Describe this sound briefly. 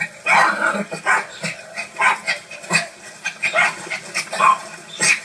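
Small fluffy white dog barking and yipping in short sounds that come in quick, irregular succession.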